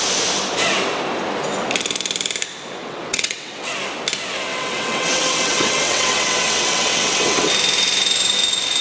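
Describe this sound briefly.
Hand-held power drill running in long stretches, drilling rivet holes in sheet metal.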